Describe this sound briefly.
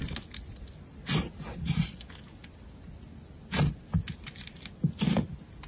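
Fingers squishing and stretching a thick clay-like slime with sprinkles, giving soft short crackles and tearing sounds at irregular intervals.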